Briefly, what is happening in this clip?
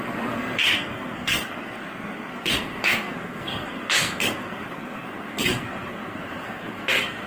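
About fifteen sharp slaps from children doing karate moves, coming at irregular intervals, some in quick pairs.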